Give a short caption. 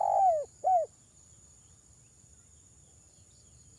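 Spotted dove cooing.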